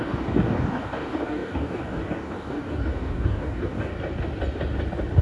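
Freight train tank cars rolling past with a steady low rumble, their steel wheels knocking irregularly over rail joints and the crossover switches.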